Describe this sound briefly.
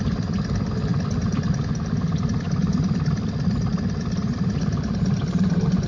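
Small boat motor running steadily at an even speed throughout.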